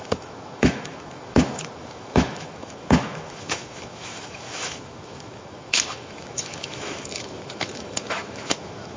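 A large knife chopping a stick of firewood: four sharp whacks less than a second apart, a fifth a few seconds later, then lighter knocks and cracks of wood being handled.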